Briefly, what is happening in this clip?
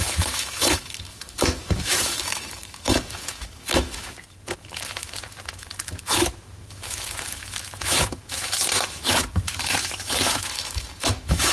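Thick slime squished, kneaded and stretched by hand.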